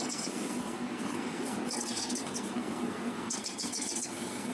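A hand rubbing and shaking a child's back through his shirt, giving scratchy rustles in three short bursts over a steady low hum.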